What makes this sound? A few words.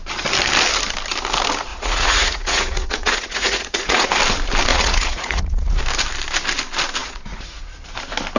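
tissue paper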